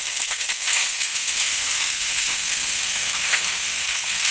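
Chopped sisig meat frying in hot oil in a frying pan over a gas burner: a steady, crackling sizzle that grows louder about a second in.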